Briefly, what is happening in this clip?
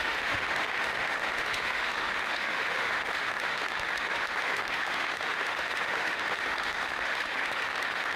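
Audience applauding: a long, steady round of clapping from a large crowd in a hall.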